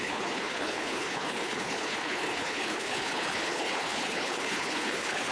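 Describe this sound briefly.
Ocean surf breaking on a beach: a continuous, steady wash of waves and whitewater.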